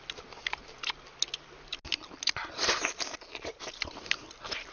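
Close-up eating sounds: crisp crackling clicks and mouth noises of people biting and chewing pieces of cooked fish, with a denser crunch about three seconds in.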